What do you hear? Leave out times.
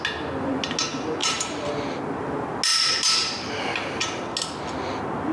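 Torque wrench clicking off as flexplate bolts on an LS V8 reach their 74 ft-lb final torque.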